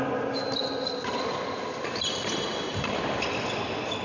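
Badminton rally: several sharp racket strikes on the shuttlecock and footfalls on the court, with short high shoe squeaks, over a steady background hum.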